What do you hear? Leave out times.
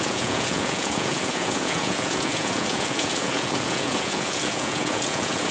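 Heavy rain falling steadily on leafy garden plants, grass and stone pavers, with streams of runoff splashing down among them.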